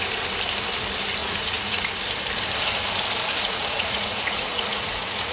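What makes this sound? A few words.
frying food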